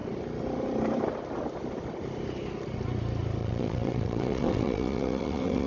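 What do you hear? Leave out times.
CFMOTO 300SR motorcycle's single-cylinder engine running while riding, its revs rising and falling.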